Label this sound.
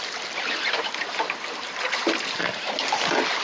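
water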